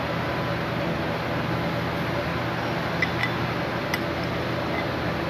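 Steady low machine hum with hiss. A few light metallic clicks come about three and a half to four and a half seconds in as the fan motor's rotor and new bearing are seated in the stator housing.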